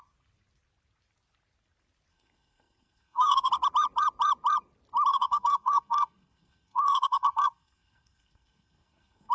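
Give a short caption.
Zebra dove calling.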